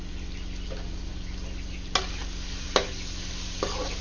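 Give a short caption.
Chicken, carrots, bell pepper and freshly added tomato sizzling in oil in a wok while a metal spatula stirs and scrapes them.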